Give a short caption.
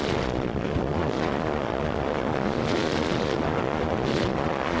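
Loud, steady rush of freefall wind blasting the camera's microphone during a tandem skydive, swelling and easing slightly as the pair shifts in the airflow.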